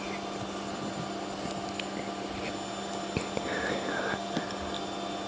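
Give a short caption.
A steady, even hum runs throughout, with a few faint clicks now and then.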